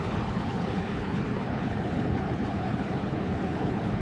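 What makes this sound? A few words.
van engine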